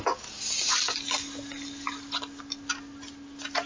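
Tarot cards being drawn from the deck and handled: scattered light clicks and soft rustles of card stock, loudest just at the start.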